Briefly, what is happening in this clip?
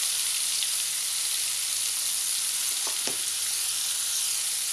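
Breaded shrimp deep-frying in hot oil in a stainless steel pan.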